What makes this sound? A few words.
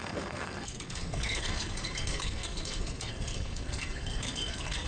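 metal clinking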